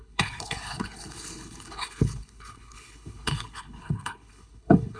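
Metal spoon stirring and scraping in a stainless steel mixing bowl, with irregular clinks and knocks against the bowl, some leaving a brief metallic ring.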